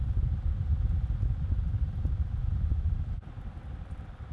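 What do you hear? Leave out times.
Wind from an electric desk fan buffeting a Rode VideoMic Pro shotgun mic in its foam windscreen: a heavy, steady low rumble.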